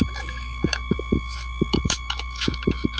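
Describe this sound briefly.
Plastic clicks and snaps as a plastic front face plate is pressed onto a pool pump's keypad and display assembly, its tabs clicking into place: an irregular scatter of sharp clicks.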